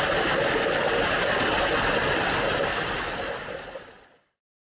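Steady rush of flowing water, even and hissy, fading out over the last second or so before it stops about four seconds in.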